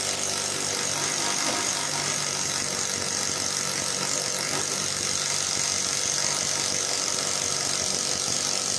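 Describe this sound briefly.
Catpower 4226 cordless impact wrench running steadily under load, boring a 30 mm self-feed bit into an old wooden beam.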